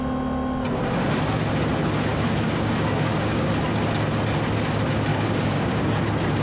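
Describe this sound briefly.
A New Holland self-propelled windrower's hay header, heard up close at the header.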